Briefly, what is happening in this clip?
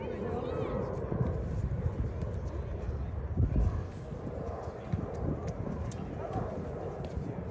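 Indistinct voices of players and people on the sideline across an outdoor field, with a low rumble of wind on the microphone throughout.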